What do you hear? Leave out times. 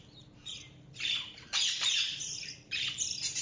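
A group of budgerigars chirping and squawking in bouts of rapid, high-pitched chatter.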